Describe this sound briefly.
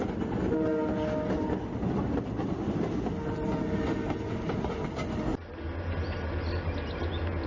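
An EMD GP40 diesel locomotive's air horn sounds as the freight passes a grade crossing.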